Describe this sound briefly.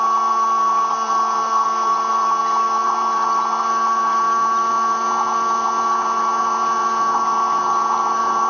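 A small motor whining steadily at a fixed pitch.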